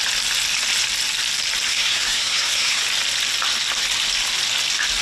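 Chicken frying in hot canola oil in a cast-iron skillet: a steady sizzle with a few small pops.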